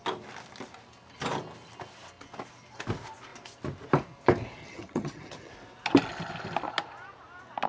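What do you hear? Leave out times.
Scraping and rustling.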